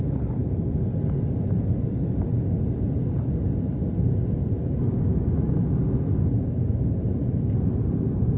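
Cabin noise of an airliner in flight: engines and rushing air as a loud, steady low rumble.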